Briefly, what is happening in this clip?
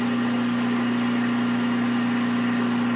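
Aquarium air pump humming steadily, with water bubbling from its airline in the tank.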